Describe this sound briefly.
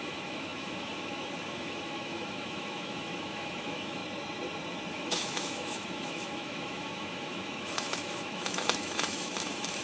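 Water sizzling on a very hot cast-iron griddle: short crackling bursts over a faint steady hiss.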